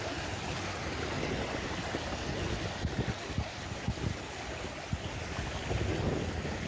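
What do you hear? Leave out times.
Wind buffeting the microphone over the steady splash of a fountain's water spilling over the rim of its pool, with a few brief knocks now and then.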